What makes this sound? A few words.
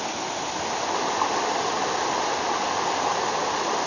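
stream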